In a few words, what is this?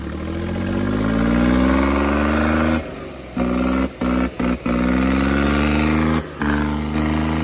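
tractor engine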